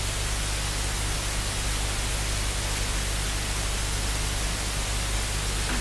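Steady hiss with a low, constant electrical hum underneath: the recording's own background noise.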